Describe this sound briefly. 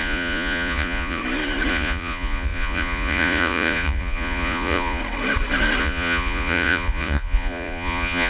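Honda CR250 single-cylinder two-stroke dirt-bike engine revving hard and rising and falling in pitch under load as it climbs a loose, rocky slope, heard from the rider's helmet.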